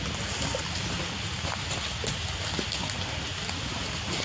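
Steady outdoor background hiss with a few brief sharp clicks, the loudest about two seconds in.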